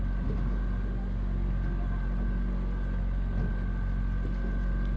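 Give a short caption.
Honda 225 outboard motor running steadily with a boat moving through the water.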